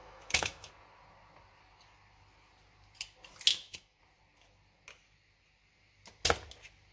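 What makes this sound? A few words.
circuit board handling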